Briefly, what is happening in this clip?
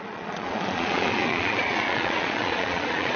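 Passenger train of IC coaches with a DB Class 101 electric locomotive passing at speed.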